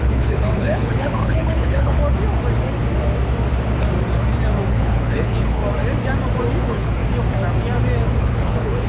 Midtown, New York, NY, USA - In front of the apple store
Saturday afternoon
sitting in front of the Apple store besides the fountain
tourists talking